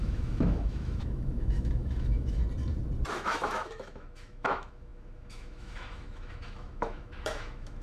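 A low rumble for about the first three seconds that cuts off suddenly, then a handsaw cutting a board in a plastic miter box: faint scraping strokes broken by a handful of sharp clacks.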